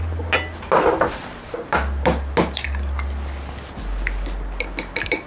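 Utensils clinking and knocking against dishes and cookware: a run of sharp, irregular clicks, loudest about half a second in.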